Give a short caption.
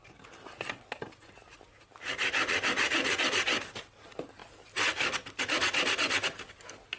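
Curved pruning saw cutting through small branches held against a log.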